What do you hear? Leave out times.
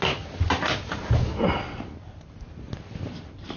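Toy cars clattering and knocking against a hard surface and each other: a scatter of irregular clicks and clacks with quiet gaps between.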